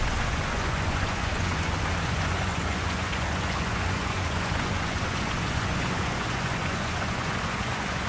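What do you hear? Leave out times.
Busy city street traffic: a steady hiss of passing vehicles over low engine rumble.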